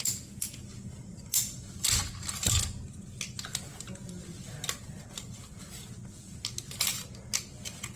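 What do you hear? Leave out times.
Scattered metal clicks and knocks as steel mounting bracket arms are slid into the mounting band of a PSC blower motor.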